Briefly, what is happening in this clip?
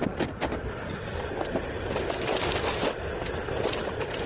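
Bobcat compact excavator's diesel engine running steadily as its arm and bucket break and move wooden garage debris. Irregular cracks, knocks and clatter of splintering boards and falling wreckage sound over the engine.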